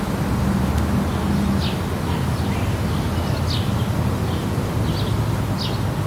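Small bird chirping outdoors: several short, high chirps about a second apart, over a steady low rumble.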